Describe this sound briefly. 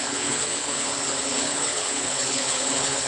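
The eight electric motors and propellers of a large OFM GQuad-8 octacopter hovering, a steady many-toned buzz.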